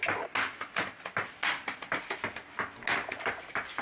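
Sharp hand slaps in an irregular run of about two or three a second.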